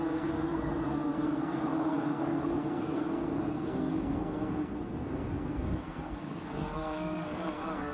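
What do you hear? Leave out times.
Several Rotax 125cc two-stroke kart engines running hard as karts pass through a corner, the pitch wavering as drivers lift and get back on the throttle.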